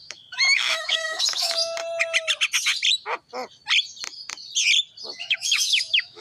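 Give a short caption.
Javan myna singing hard: a nearly continuous run of chattering, squawks and whistles.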